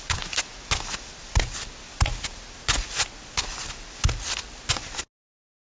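A run of sharp taps in an even rhythm, about three every two seconds, each strong tap followed by a lighter one, like a heel-and-toe pattern. The sound cuts off abruptly a little after five seconds in.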